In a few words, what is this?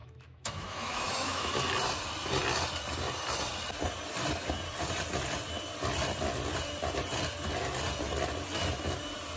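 hand mixer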